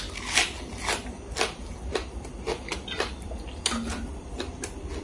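Close-up crunchy chewing of a raw vegetable: crisp crunches, about two a second.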